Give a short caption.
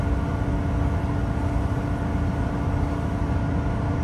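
Great Western Railway Class 166 diesel multiple unit heard from inside the carriage: its underfloor diesel engine runs steadily with a dense low rumble and constant humming tones.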